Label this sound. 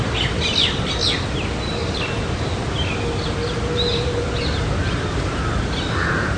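birds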